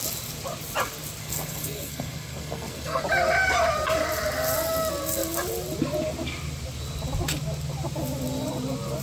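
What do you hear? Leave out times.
Free-range chickens clucking.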